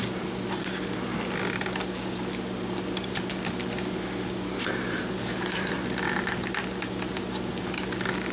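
Scattered small plastic clicks and scrapes as the DJI Phantom 2 Vision's camera and gimbal assembly is handled and worked loose, the sharpest clicks near the start, about four and a half seconds in and about seven and a half seconds in, over a steady low hum.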